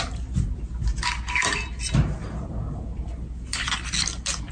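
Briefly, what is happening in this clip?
Metal ladle and spoons clinking against ceramic bowls and a pot as soup is served and eating begins, with chewing.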